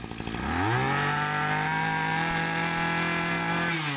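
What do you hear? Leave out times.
Robin 26cc two-stroke brush cutter engine idling.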